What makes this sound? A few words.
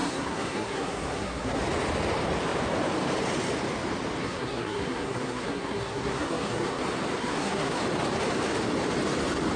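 ocean waves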